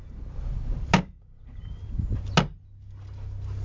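Two sharp hammer blows on a timber web frame, about a second and a half apart, knocking it into place in small steps. A steady low hum runs underneath.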